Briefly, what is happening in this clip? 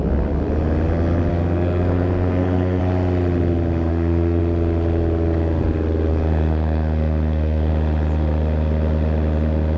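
Backpack paramotor's two-stroke engine and propeller running close behind the pilot. Its pitch dips and comes back up as the throttle is eased and reopened.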